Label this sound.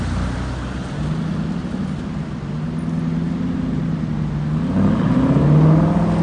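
car engine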